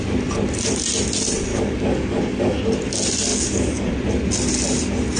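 Kitchen knife cutting hibiscus leaves into small pieces against the tabletop: a few short scraping cuts, over a steady low hum.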